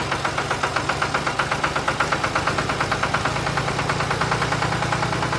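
A tractor engine chugging steadily: a low hum under a quick, even knock of several beats a second.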